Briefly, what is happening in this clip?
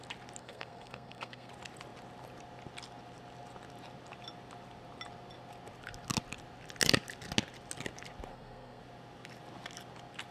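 A cream poodle eating soft, wet food from a bowl right at the microphone: irregular chewing, lip-smacking and lapping clicks.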